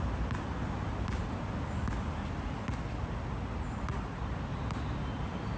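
Basketball being dribbled on a hard outdoor court: seven sharp bounces at a steady pace, about one every 0.8 seconds, over a steady low background rumble.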